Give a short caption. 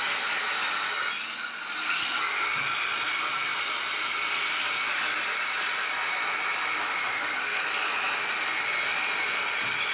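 Handheld angle grinder cutting a groove into a brick wall: a steady motor whine over the gritty noise of the disc in the brick.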